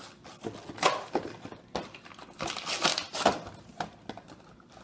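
A toy's cardboard-backed plastic blister pack being torn open by hand: irregular crinkling and ripping of card and plastic, in several short bursts.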